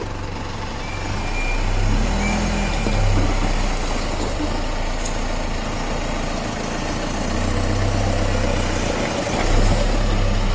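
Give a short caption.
Dual-cab 4x4 ute's engine pulling at low revs as it crawls through deep mud ruts.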